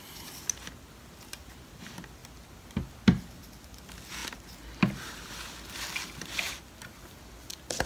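Gloved hands handling a preserved fetal pig specimen on a table: several soft knocks, the sharpest about three seconds in, with light rustling between them.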